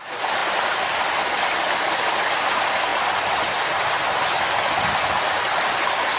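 Steady rush of water flowing in a ditch, after a brief dropout near the start.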